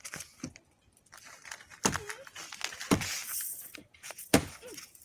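Crinkling of a plastic seasoning packet being handled and shaken out over a bowl of raw meat, with a few sharp clicks.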